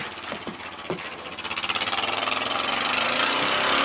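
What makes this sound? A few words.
ATV engine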